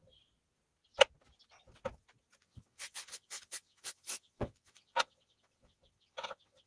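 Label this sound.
spray can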